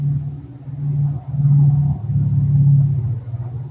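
Low, uneven rumbling hum of background noise over an open video-call microphone, swelling and fading.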